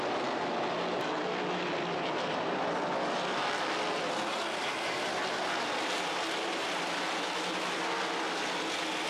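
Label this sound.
engine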